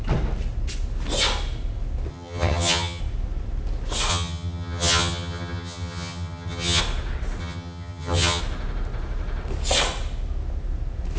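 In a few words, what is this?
martial arts form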